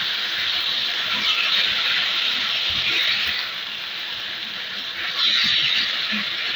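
Minced beef frying in hot oil in a pan: a steady sizzling hiss that swells louder for a moment about five and a half seconds in.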